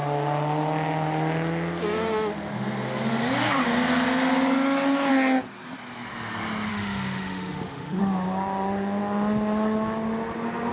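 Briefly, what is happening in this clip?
Historic rally cars at full throttle on a tarmac special stage, engines revving hard and climbing in pitch through one gear after another, with pitch drops as they back off for corners. Several cars pass in turn.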